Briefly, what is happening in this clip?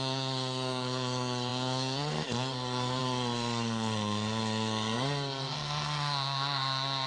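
New West 628 two-stroke chainsaw held at full throttle while cutting teak wood, its revs dipping and picking up again several times.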